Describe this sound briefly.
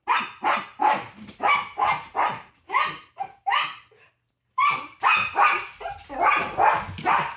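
Pomeranian barking to guard its territory.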